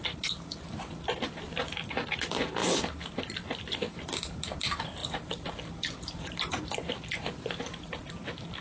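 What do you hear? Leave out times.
Close-miked eating sounds: chewing and mouth noises.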